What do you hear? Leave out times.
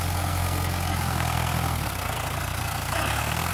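1997 New Holland 6640SL tractor's four-cylinder diesel engine idling steadily.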